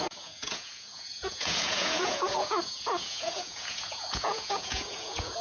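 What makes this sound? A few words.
knocking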